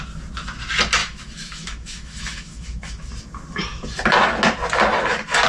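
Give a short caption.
Packing tape being peeled off a new Keurig coffee maker's plastic parts as they are handled.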